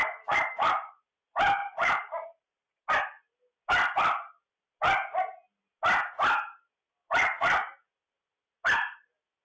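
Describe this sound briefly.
A dog barking loudly and repeatedly.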